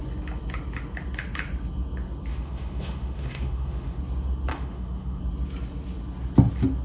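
Light clicks and taps from handling paint bottles, over a steady low hum, with one louder knock about six and a half seconds in.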